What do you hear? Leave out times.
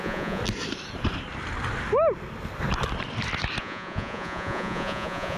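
River rapids rushing loudly and steadily around a small kayak, with splashes from the paddle strokes and wind buffeting the microphone.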